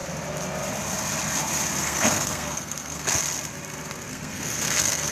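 Kubota KX71-3 mini excavator's diesel engine running under load while its yellow brush-clearing head shreds brush and saplings, a steady crunching with a few sharp cracks of splintering wood.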